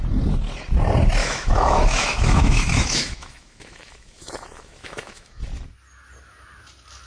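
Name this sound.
rumble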